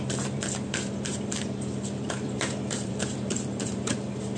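Tarot cards being shuffled by hand: a quick, irregular run of sharp card clicks and snaps, the loudest about two and a half seconds in, over a steady low hum.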